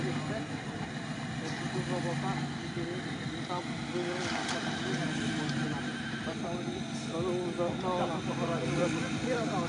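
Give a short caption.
Nissan Patrol Y61 engine running steadily at low revs as the SUV crawls through a deep, water-filled swamp crossing, with people talking over it.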